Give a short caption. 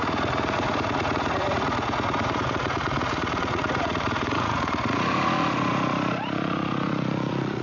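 Yamaha YZ250F four-stroke single-cylinder motocross engine running at low revs as the bike is ridden slowly.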